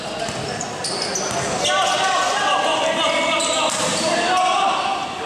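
Basketball game on an indoor court: the ball bouncing on the floor and sneakers squeaking, under voices calling out. The voices grow louder from about two seconds in, and everything echoes in a large gym hall.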